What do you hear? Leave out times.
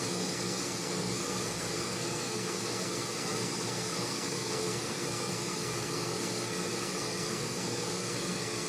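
Steady fan-like whir with a low hum from a 3 kW induction heating system running, level and unchanging.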